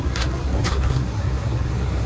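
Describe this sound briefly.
In-cab sound of a Freightliner FLD120 semi truck cruising on the highway: the Caterpillar 3406E diesel's steady low drone with road noise.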